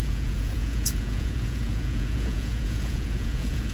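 Inside a car driving on a rain-soaked road: a steady low rumble of engine and tyres on wet tarmac, with one brief sharp click about a second in.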